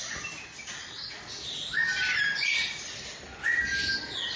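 Several short bird chirps and calls, clustered about two seconds in and again near four seconds.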